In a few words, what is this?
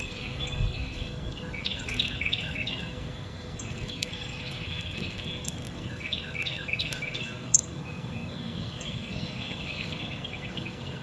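songbird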